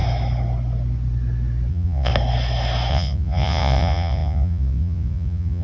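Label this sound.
snoring person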